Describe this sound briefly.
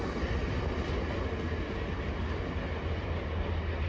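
Stainless-steel Budd passenger cars of a VIA Rail train rolling past on the track and moving away, a steady rumble of wheels on rails.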